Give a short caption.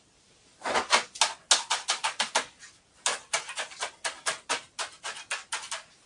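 Bricks and tools handled by hand: a few single knocks and short scrapes.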